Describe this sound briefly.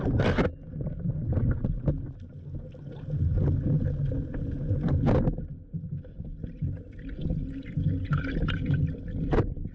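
Underwater water noise picked up by an action camera during a spearfishing dive: a steady low rumble of water moving past the housing, with gurgling, broken by repeated sharp knocks and clicks.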